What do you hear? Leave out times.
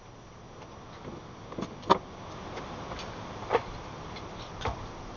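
A crossbow being handled and cocked, giving a few short sharp clicks and knocks.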